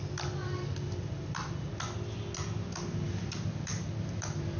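Glossy white slime being kneaded and pressed by hand, giving about ten sharp clicks and pops, roughly two a second, over a steady low hum.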